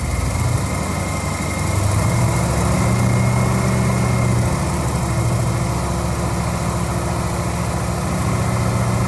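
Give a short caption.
Freshly built Ford 302 small-block V8, stroked to 347 cubic inches, running at idle.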